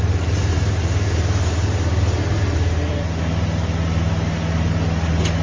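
A steady low mechanical hum, like a motor running, under an even noisy wash.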